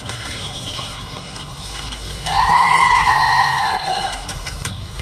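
A rooster crowing once, a single held call of about two seconds starting about two and a half seconds in, its pitch sagging slightly at the end.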